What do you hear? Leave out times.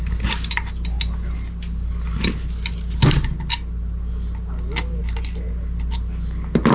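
Scattered small clicks, taps and knocks from a Lionel 671 toy steam-turbine locomotive being handled and fitted back together on a workbench.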